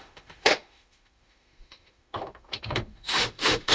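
A sharp click about a second in, then a cordless drill driving a screw into the bed frame's timber rail in short bursts that grow louder near the end.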